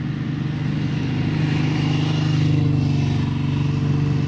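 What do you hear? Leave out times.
Fairchild SA227-AC Metro III's twin Garrett TPE331 turboprop engines running as the aircraft taxis.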